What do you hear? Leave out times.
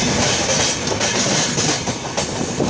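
Passenger express train running, heard from an open coach door: steady wheel-and-rail rumble and clatter with air rush.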